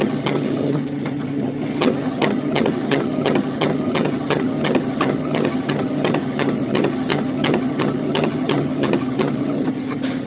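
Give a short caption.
Epson L565 inkjet printer printing: the print-head carriage shuttling across the paper over a steady motor hum.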